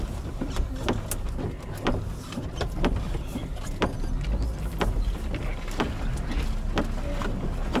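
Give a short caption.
Lada Niva driving slowly over rough off-road ground: the engine runs low underneath frequent knocks and rattles as the car crosses the uneven track.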